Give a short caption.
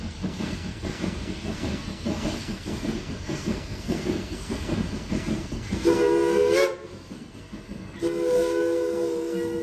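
Steam locomotive running, with a steady rumble.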